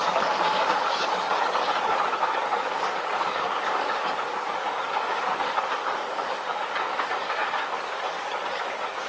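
Steam-hauled passenger train running past, with the tail of a steam whistle blast ending about half a second in. The coaches' wheels click over the rail joints, and the sound fades steadily as the train draws away.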